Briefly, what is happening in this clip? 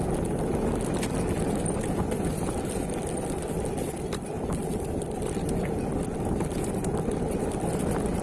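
Mountain bike descending a dirt trail: steady rushing noise of tyres on the ground and wind past the rider, with the bike clattering over bumps in short clicks.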